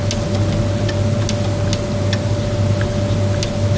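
Marker pen writing on a whiteboard: short, irregular ticks and taps of the pen strokes over a steady electrical hum.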